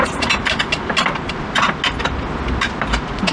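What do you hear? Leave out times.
Quick, irregular clicks and taps of kitchen work: a knife chopping cilantro on a cutting board, with a metal spoon knocking against glass dishes and bowls.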